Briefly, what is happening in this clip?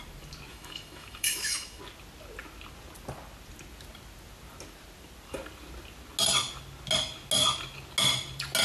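Metal fork and spoon clinking and scraping against a ceramic plate as noodles are scooped up, in scattered clusters of sharp clinks with quiet gaps between.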